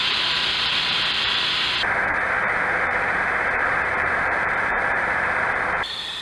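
Steady hiss of recording noise from a Browning Dark Ops Pro XD trail camera's microphone. Its tone changes abruptly about one and a half seconds in, and again about five and a half seconds in, where one clip cuts to the next.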